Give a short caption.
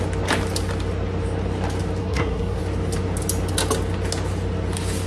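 Scattered small clicks and taps of metal tongs and a plastic zip-top bag as raw chicken breasts are handled onto a paper plate.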